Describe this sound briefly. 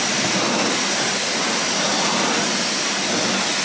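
High-pressure car wash wand spraying water against a car, a steady loud hiss whose brightness changes as the jet moves.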